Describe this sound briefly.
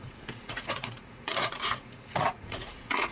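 Hands handling a cardboard hobby box and plastic-cased trading cards.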